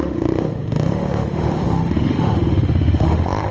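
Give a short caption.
Honda CRF230 trail bike's single-cylinder four-stroke engine running on a rocky, rutted trail, its pitch and level rising and falling as the throttle is worked, with scattered knocks and clatter from the bike over the rocks.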